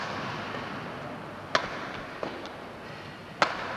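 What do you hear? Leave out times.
Badminton rackets striking a shuttlecock back and forth in a doubles rally.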